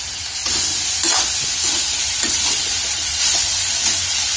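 Grated fresh coconut and jaggery sizzling in ghee in a pan on the gas while being stirred, with a scrape against the pan now and then and one louder scrape about a second in. The jaggery is melting into the coconut, the stage of cooking the sweet modak filling.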